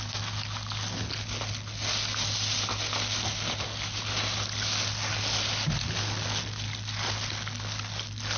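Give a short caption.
Soft crinkling and rustling of packaging handled close to the microphone, with scattered small clicks, as the tooth polish is got out. A steady low electrical hum runs underneath.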